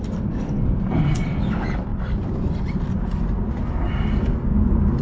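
Engine parts being handled and fitted by hand on top of a V8 engine: scattered small clicks, taps and scrapes over a steady low background rumble.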